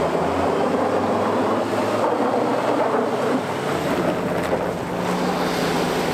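Two off-road 4x4s, a Jeep Wrangler and a red SUV, accelerating hard from a standing start on icy snow. Both engines rev together, their pitch rising, over the noise of tyres on ice and snow, and the Jeep passes close near the end.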